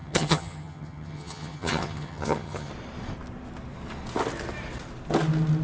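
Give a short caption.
Airsoft M4 rifle firing single shots.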